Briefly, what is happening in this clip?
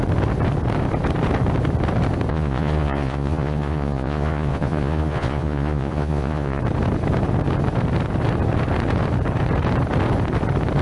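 Wind rushing over a helmet-mounted action camera's microphone while riding a SYM Maxsym TL 508 maxi-scooter, with the engine running beneath it at a steady, light throttle. The wind noise is loud and even, with no revving or changes.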